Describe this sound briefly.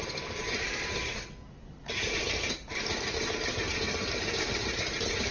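A four-wheel-drive omnidirectional robot's electric drive motors whir steadily as its metal omni wheels roll on a wood floor.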